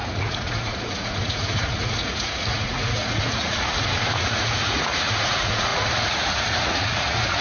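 Motor-pumped artificial waterfall running: water pouring and splashing in a steady rush that grows steadily louder.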